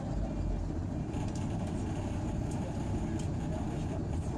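Diesel bus engine running, a steady low rumble heard inside the bus cabin, with a few light clicks and rattles.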